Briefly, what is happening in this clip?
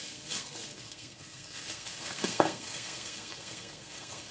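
Plastic packaging bag rustling and crinkling as it is worked off a stand mixer, with several sharp knocks.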